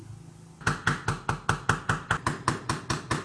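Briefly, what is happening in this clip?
Small hammer tapping the thin sheet-metal hull of a toy pop-pop boat, resting on a cloth pad, to knock out its dents.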